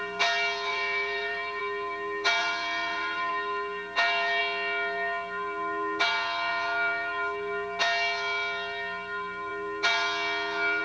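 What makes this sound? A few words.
church bell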